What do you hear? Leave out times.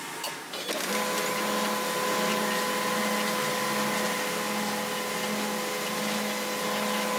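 HP 1005 laser printer powering up: a few clicks.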